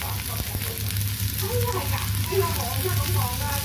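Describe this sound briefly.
Sliced shallots and garlic sizzling steadily in hot oil in a nonstick wok, with the clicks and scrapes of wooden utensils stirring them.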